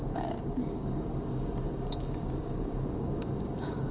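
Steady low hum of a car idling, heard inside the cabin, with a short murmur about half a second in and a few faint clicks later on.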